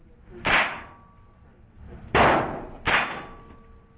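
Three rifle shots from an AR-style rifle at an indoor range, each cracking out and dying away in the room's echo: one about two-thirds of a second in, then two more fired close together about two and a half and three seconds in.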